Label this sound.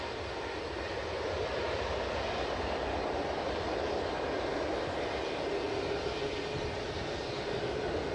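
jet airliner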